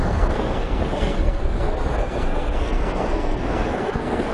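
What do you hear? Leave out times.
Steady rushing of wind on the microphone and water washing along the shore, with gusty low rumble.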